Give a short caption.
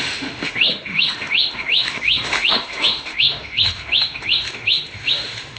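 A bird calling.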